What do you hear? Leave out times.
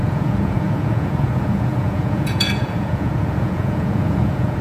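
A few light clinks of a metal utensil against a glass dish.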